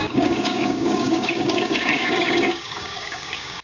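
Household toilet flushing: a rush of water for about two and a half seconds, then a quieter run of water as the tank empties and refills. The flush tests a temporary repair to the toilet's tank mechanism.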